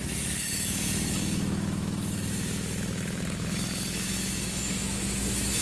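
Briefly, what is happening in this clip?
Freight train cars rolling past on steel wheels, with a steady rumble and several high-pitched wheel squeals that come and go, plus some clickety-clack over the rail joints.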